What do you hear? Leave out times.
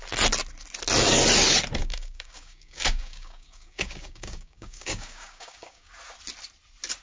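Hook-and-loop (Velcro) strips being peeled apart by hand.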